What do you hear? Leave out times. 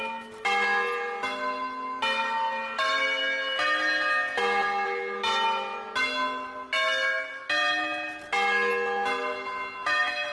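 A set of tuned bronze church bells cast by Francesco De Poli in 1994, swung by hand and rung in the Bolognese doppio style: a continuous stream of overlapping clapper strokes on several different pitches, each note ringing on under the next.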